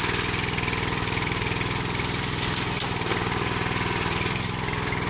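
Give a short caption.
Small engine running steadily to power a Metavic log loader's hydraulic crane.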